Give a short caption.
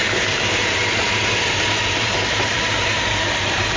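Subaru H6 flat-six engine running at idle, heard up close at the front accessory belt drive with its pulleys spinning.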